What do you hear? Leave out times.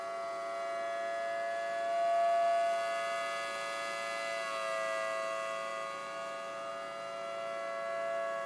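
3D-printed miniature Thunderbolt siren with 5/6-port choppers sounding a steady chord at full speed.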